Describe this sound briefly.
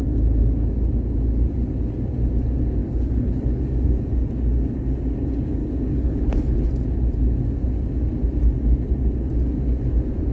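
Steady low rumble of a car in motion.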